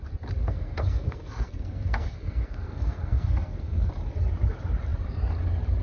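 Low, gusting wind rumble on the microphone, with scattered faint clicks and knocks.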